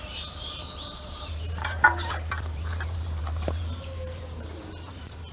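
Metal utensils and stainless steel bowls clinking and scraping, with a few sharp clinks about two seconds in. A steady low hum runs underneath, and birds chirp faintly.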